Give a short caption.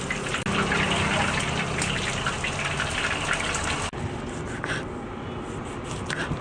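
Chicken pieces deep-frying in hot oil in a wok, a steady sizzle.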